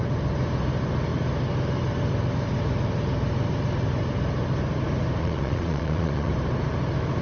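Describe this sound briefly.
Fire engine's engine running steadily at the fire ground, a loud, even low drone that holds constant.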